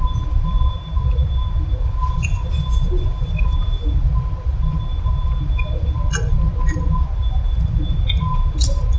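A man chewing a bite of crispy fried-chicken taco: faint crunches and mouth sounds over a steady low rumble and a faint high steady whine.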